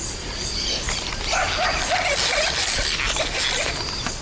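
An animal's short calls, about half a dozen in quick succession a couple of seconds in, over a steady outdoor hiss with a few sharp clicks.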